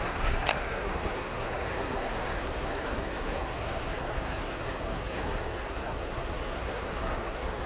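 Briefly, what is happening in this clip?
River water rushing steadily over rocks, with a few brief sharp clicks.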